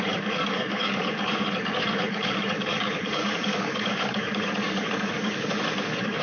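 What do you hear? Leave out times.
Rostock delta 3D printer printing at high speed: its stepper motors buzz and whine continuously, the sound shifting rapidly as the print head darts back and forth laying infill.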